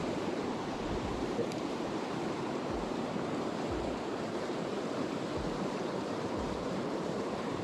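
River water rushing steadily, an even, unbroken wash of flowing-water noise.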